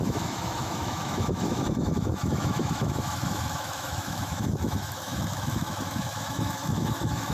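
Engine and road noise of a moving vehicle, an uneven low rumble.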